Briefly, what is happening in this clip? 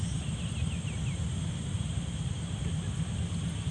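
Outdoor riverbank ambience: a steady low wind rumble on the microphone under continuous high insect trilling.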